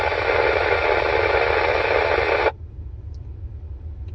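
Mobile two-way radio's speaker hissing with heavy static from a weak, noisy repeater signal, then cutting off abruptly under three seconds in. The signal is barely getting through, with the antenna on the back corner of the truck roof. A low rumble of the vehicle continues underneath.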